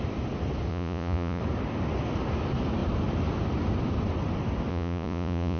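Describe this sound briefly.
Sea surf washing steadily onto a sandy beach, with wind rumbling on the microphone.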